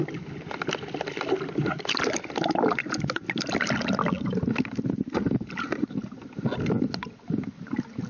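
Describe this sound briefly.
Water splashing and bubbling around an underwater camera near the surface, in uneven surges as the diver moves through the water.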